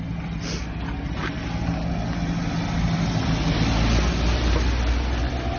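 A motor vehicle running and passing close by in street traffic: a low engine hum under tyre and road noise that builds gradually to its loudest about three and a half to four and a half seconds in, then eases off.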